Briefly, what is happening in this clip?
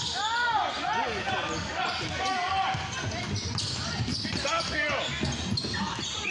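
Basketball game sounds echoing in a large gym: the ball bouncing on the court, sneakers squeaking, and players and spectators calling out.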